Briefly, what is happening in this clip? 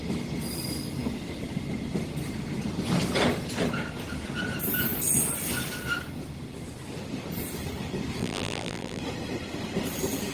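Container freight train wagons passing at speed: a steady rumble of steel wheels on rail with a rhythmic clatter at the rail joints. Several brief high-pitched wheel squeals come through.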